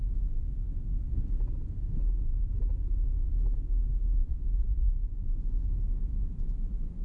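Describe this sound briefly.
Car driving on city streets.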